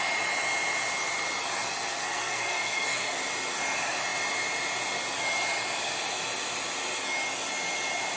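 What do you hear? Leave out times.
Handheld hair dryer blowing steadily, with a steady high whine from its fan motor over the rush of air, as it pushes wet acrylic paint across a panel in a Dutch pour.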